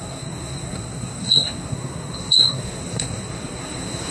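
Felt-tip marker squeaking on a glass lightboard as strokes are written: two short high squeaks about a second apart, then a faint tick near the end.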